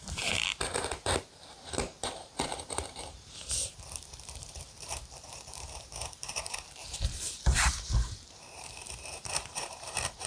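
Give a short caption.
Leather being cut along a marked line with scissors and a fine craft blade: a run of short, crisp cuts.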